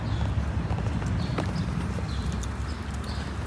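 Footsteps of a person and a dog walking on asphalt, faint scattered clicks over a steady low rumble.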